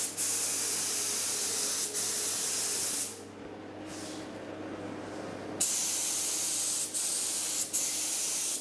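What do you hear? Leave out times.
Gravity-feed spray gun hissing as it sprays polyester primer in a series of passes.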